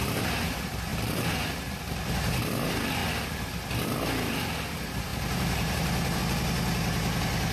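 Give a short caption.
2011 Harley-Davidson Dyna Fat Bob's air-cooled V-twin running through its stock exhaust pipes.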